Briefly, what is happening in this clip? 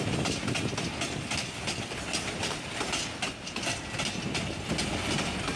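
Freight wagons rolling past close by, their steel wheels clattering over the rail joints in a rapid run of clicks over a steady rumble.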